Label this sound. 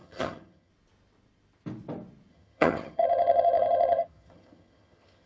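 telephone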